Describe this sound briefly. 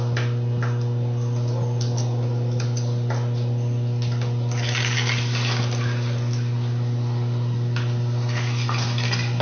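Plastic bottle holding freshly mixed homemade soap being handled and squeezed: scattered clicks and crinkles of the plastic.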